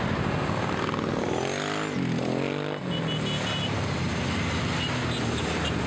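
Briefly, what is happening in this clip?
A long column of motorcycles riding past one after another, their engines running in a continuous, overlapping drone.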